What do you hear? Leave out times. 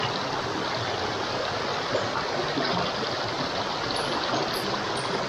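Small forest stream babbling steadily, with a few faint light ticks mixed in.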